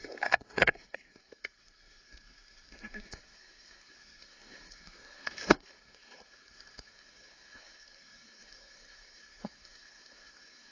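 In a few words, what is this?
underwater camera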